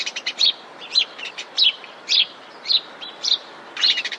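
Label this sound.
bird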